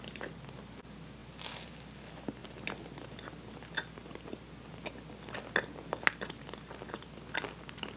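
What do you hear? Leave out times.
Close-miked chewing and mouth sounds of someone biting and eating a Twinkie, a soft cream-filled sponge cake, with many short clicks and smacks scattered throughout.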